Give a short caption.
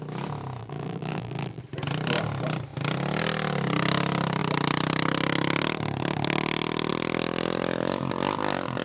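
Motorcycle engine running.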